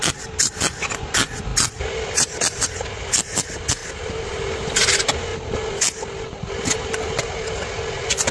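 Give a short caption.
Oxy-acetylene torch flame hissing steadily while it heats steel bar clamped in a bench vise, in two long stretches broken by choppy pauses.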